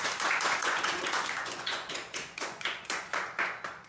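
Small audience clapping, dense at first and thinning to a few scattered claps as it dies down.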